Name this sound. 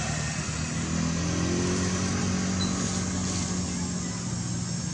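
engine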